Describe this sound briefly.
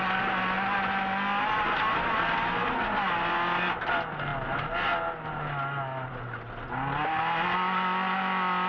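Honda Civic rally car's engine heard from inside the cabin, revving hard through the gears, its pitch climbing and dropping at each gear change.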